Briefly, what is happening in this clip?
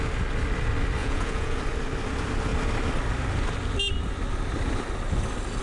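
KTM 390 Adventure's single-cylinder engine under way, its note rising and falling repeatedly with the throttle, over a steady rumble of wind and road noise.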